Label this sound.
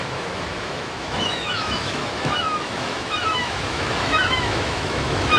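ocean waves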